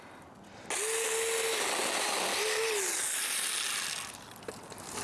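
A 4-inch cordless mini chainsaw starts suddenly about a second in and cuts through wood. Its motor whine holds steady, then drops away twice as the chain bites. It eases off around four seconds in and picks up again near the end.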